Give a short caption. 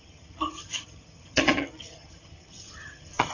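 Metal spatula knocking and scraping in a nonstick frying pan as stir-fried noodles are mixed.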